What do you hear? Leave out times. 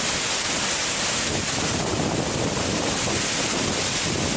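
Hardraw Force waterfall in spate after a night's rain: a loud, steady rush of heavy falling water and the churning, flooded stream below it.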